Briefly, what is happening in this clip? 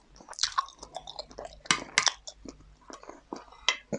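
A person chewing and biting a mouthful of curry, with scattered small clicks of a spoon working in a metal dish.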